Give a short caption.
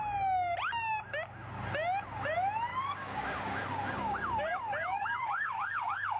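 A convoy of trucks passing with engine and road noise.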